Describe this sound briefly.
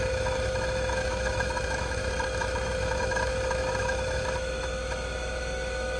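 IBM WDA-L42 40MB 3.5-inch 3600 rpm IDE hard drive running with a steady spindle whine.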